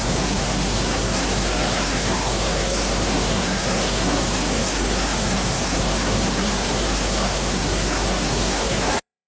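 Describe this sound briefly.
Loud, steady hiss of recording noise at every pitch, with a low hum underneath.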